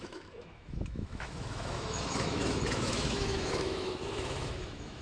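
A motor vehicle passing on the street: its sound swells about half a second in, holds, and falls away near the end. A couple of sharp knocks near the end come from items being handled.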